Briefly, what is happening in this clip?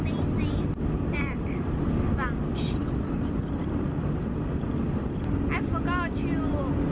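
Steady low road and engine rumble inside the cabin of a moving car, with a constant hum.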